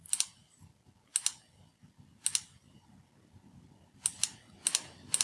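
Computer mouse button clicked about six times, each a faint press-and-release double tick, about a second apart at first and quicker near the end, as the next-page button of a document viewer is pressed again and again.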